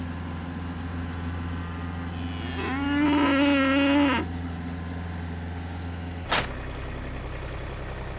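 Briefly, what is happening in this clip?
Cattle mooing.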